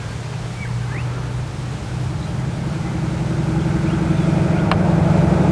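Diesel locomotive engine running under load, a steady low hum that grows louder as the train approaches.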